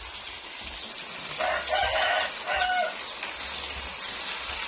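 A rooster crows once, starting about one and a half seconds in and lasting about a second and a half, over the steady sizzle of sambal sauce bubbling in a wok.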